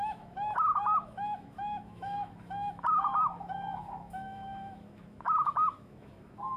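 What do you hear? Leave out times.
Zebra doves (perkutut) calling.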